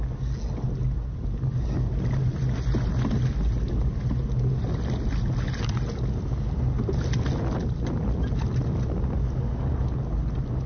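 Wind buffeting an action camera's microphone on a kayak, a loud steady rumble, with a few faint brief rustles.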